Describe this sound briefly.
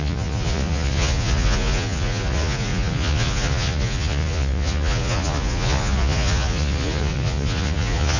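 Thin disposable plastic gloves crinkling and rustling as hands lay fillings on rice and laver and roll kimbap, a continuous fine crackle over a steady low hum.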